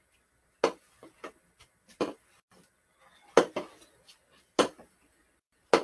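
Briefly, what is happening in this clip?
Hockey stick blade clacking against a small stickhandling ball during one-footed stickhandling.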